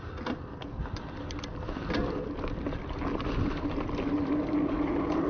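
2019 Trek Roscoe 8 mountain bike rolling fast downhill on hard-packed dirt: clicks and rattles, then a steady buzzing hum from the tyres from about halfway through, over low wind rumble on the chest-mounted microphone.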